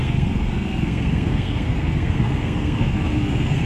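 City street ambience: a steady rumble of passing traffic with a background murmur of voices.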